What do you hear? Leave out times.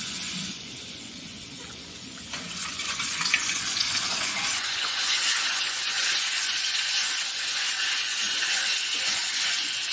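Chicken pieces frying in hot oil in a pan, sizzling steadily while being stirred and turned with a wooden spatula.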